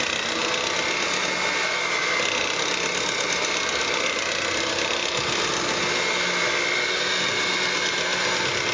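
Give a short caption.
Handheld electric mixer running steadily, its beaters whipping thick cream soap paste; a steady motor whine that wavers slightly in pitch.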